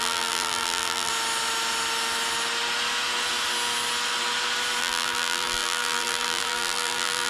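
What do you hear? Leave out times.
Corded angle grinder with a flap disc running continuously, grinding the edge of a small sheet-metal patch to shape: a steady motor whine over the hiss of the disc on the steel.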